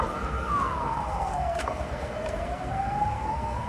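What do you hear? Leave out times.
Siren wailing.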